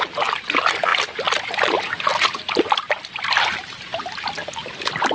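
Soapy water splashing and sloshing as a toy shotgun is scrubbed by hand in a tub, with water trickling off it as it is lifted; irregular and continuous.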